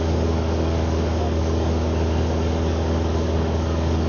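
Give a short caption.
Steady drone of a small plane's engine and propeller heard inside the cabin in cruising flight: a low hum with a few steady tones over a constant rushing noise.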